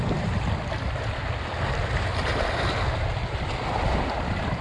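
Fast-flowing river water rushing and washing over bank rocks, with wind buffeting the microphone as a steady low rumble.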